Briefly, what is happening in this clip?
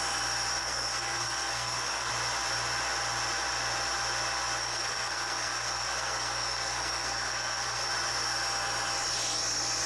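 Alexander Model 3A pantograph engraving machine running steadily while engraving a metal watch-dial blank: the belt-driven spindle gives a high whine over a steady mechanical hum. Its tone shifts slightly a few times as the cut goes on.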